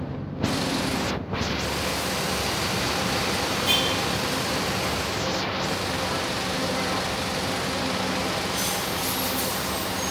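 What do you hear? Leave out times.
City buses' diesel engines running at a terminal platform, with an air-brake hiss.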